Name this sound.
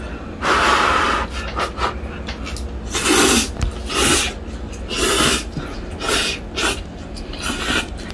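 noodle slurping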